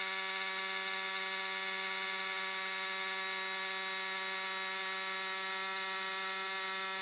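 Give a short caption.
Vaclife VL738 portable tire inflator's small electric air compressor running steadily with an even, buzzing hum, pumping up a car tire as the pressure builds.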